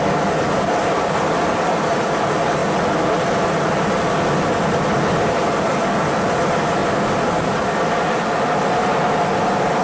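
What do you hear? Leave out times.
Helicopter engine and rotor noise heard from inside the cabin: a steady drone with several held whining tones.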